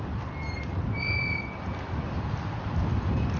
boats and barges attached to a temporary, metal, floating pier. as the boats float on waves - metallic, whining sounds of the barge's broadsides rubbing against the pier. drumming of rigging. city sounds - ambulances, helicopters, traffic. water splashes reverberated over the hotel's architecture.
Lübeck, Germany, 3 October 2013